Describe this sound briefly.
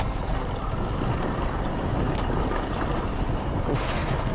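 Wind buffeting the microphone over a KTM Duke 250 motorcycle's single-cylinder engine running steadily, with tyres rolling on a loose dirt road and a scatter of small clicks.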